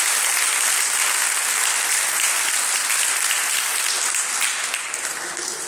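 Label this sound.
crowd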